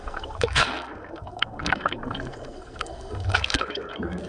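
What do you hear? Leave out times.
Muffled underwater gurgling and rumbling picked up by a submerged camera.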